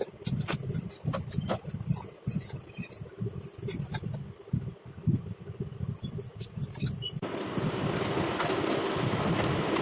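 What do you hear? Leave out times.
Scattered light clicks, taps and scrapes of hands handling aluminium heat sinks, a cord and plywood panels of a small box.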